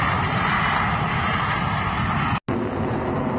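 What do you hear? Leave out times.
Jet noise from a four-ship diamond of U.S. Navy Blue Angels F/A-18 Super Hornets flying a smoke-on loop overhead: a loud, steady rumble with a whining tone layered on top.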